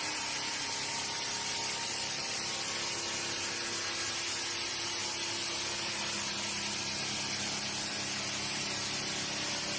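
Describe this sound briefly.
Electric drum floor sander with a 300 mm sanding drum running steadily while sanding down a wooden floor: a steady motor tone over a constant hiss of abrasive on wood.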